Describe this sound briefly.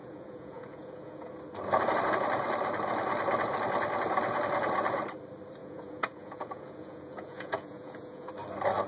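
Janome Super Automatic 348 electric sewing machine stitching through folded fabric in bursts.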